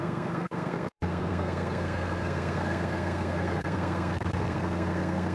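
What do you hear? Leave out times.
A vehicle engine running steadily at road speed: a constant low drone with several steady pitched tones.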